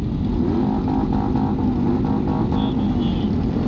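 Motorcycle engines idling and running together in a crowd of bikes: a steady low hum with a wavering engine note. Partway through comes a short run of evenly spaced higher pulses.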